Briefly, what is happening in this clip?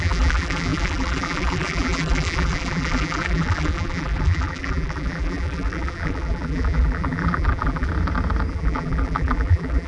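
Car driving along a country lane: steady engine and tyre rumble with a constant hiss.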